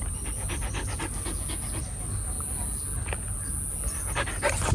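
A dog panting quietly at close range after running. A single short, loud thump comes near the end.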